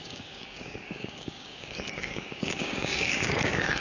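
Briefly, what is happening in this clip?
ASMR hand sounds close to the microphone: hands and fingers moving, cupping and rubbing around the mic, with swishing sweeps and crackly taps.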